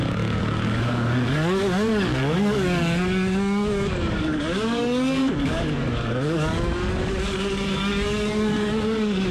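Motocross bike's engine at race pace, loud, its pitch climbing and dropping several times as the throttle is worked through a corner and down a straight.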